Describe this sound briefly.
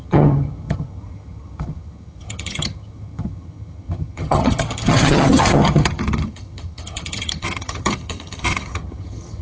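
Thumps and clatters of someone struggling to move in metal leg braces.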